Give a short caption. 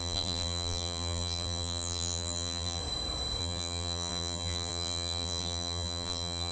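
Field ambience of insects and birds: a steady high-pitched insect drone.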